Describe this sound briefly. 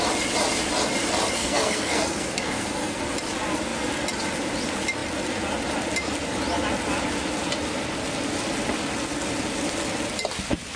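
Rad na gravy with vegetables bubbling and sizzling in a wok while a metal ladle stirs and scrapes against the pan in rhythmic strokes, over a steady hum.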